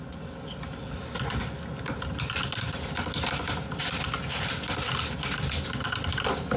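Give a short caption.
Typing on a computer keyboard: a long run of quick, light key clicks.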